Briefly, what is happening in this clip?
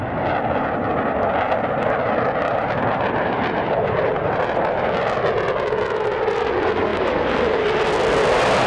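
Mitsubishi F-15J fighter flying display manoeuvres overhead: loud, continuous jet noise from its twin turbofan engines.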